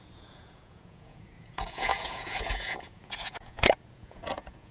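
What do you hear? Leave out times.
Handling noise on the camera: a light click.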